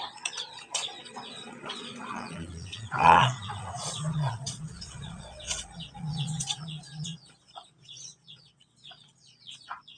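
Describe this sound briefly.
Chickens clucking.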